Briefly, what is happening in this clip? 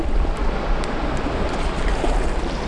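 Sea waves washing in, with wind rumbling on the microphone.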